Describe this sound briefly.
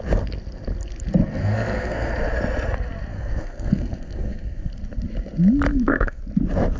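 Water gurgling and sloshing around an underwater camera, with scattered knocks.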